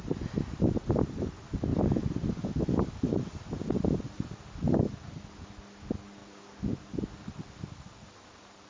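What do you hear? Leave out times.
A breeze buffeting the microphone in irregular low thumps.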